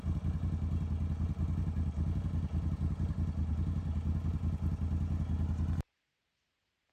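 Can-Am Renegade ATV's V-twin engine idling steadily with a fast, even low throb. It cuts off suddenly about five and a half seconds in.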